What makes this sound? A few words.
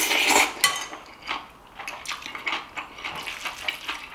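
noodle slurping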